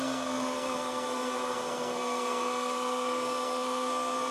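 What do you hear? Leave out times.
Yamaha YZF-R6's inline-four engine through an Akrapovic megaphone slip-on exhaust, running at steady moderate revs while riding. Its pitch rises and falls gently.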